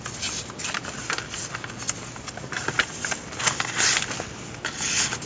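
Pages of a handmade paper junk journal being turned and handled: faint, brief paper rustles and brushes, with a louder swish about three and a half seconds in and another a little after five.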